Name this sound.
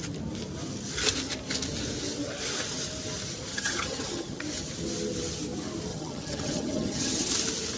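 rooster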